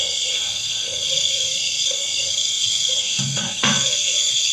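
Crickets and other insects trilling in a steady high-pitched chorus, with one sharp click about three and a half seconds in.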